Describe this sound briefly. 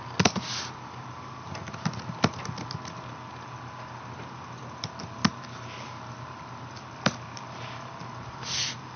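Computer keyboard keystrokes and clicks.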